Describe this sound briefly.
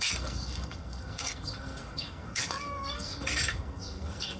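Metal spoons clinking and scraping against an iron sadj as diced chicken is stirred: a handful of sharp clinks.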